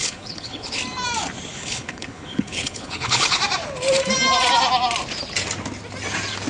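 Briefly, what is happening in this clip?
Goats bleating.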